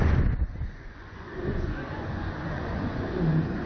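Wind rushing over the microphone of a camera mounted in a swinging Slingshot ride capsule, with a loud low buffeting gust at the start that settles to a steadier rush.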